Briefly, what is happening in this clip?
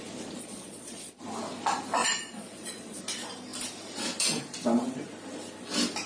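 Metal spoons clinking and scraping against plates and serving bowls as people eat and dish up food.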